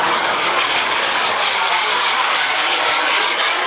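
Radio-controlled model jet flying overhead, its engine giving a loud, steady rushing whine.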